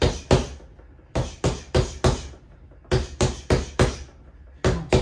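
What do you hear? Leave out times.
Punches landing on a Quiet Punch doorway-mounted punching pad, thrown as continuous jab–cross–lead hook–cross combinations.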